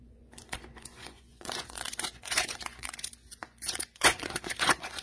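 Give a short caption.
Foil wrapper of a Donruss football card pack being torn open and crinkled by hand.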